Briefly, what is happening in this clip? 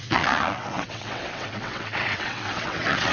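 A jet of water spraying onto and splashing off an inflatable plastic kiddie pool, a loud hissing spray that rises and falls as the stream moves over the pool.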